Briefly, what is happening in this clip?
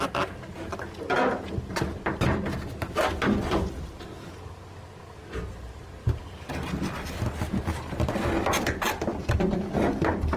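A rubber-gloved hand working a washing machine's wiring harness out of its plastic retaining clips: irregular rubbing and scraping against the plastic cabinet, with scattered sharp clicks and knocks.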